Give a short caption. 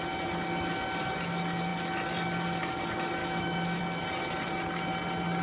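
Steady hum of running machinery.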